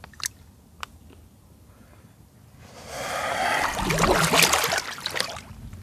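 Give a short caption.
A few sharp drips.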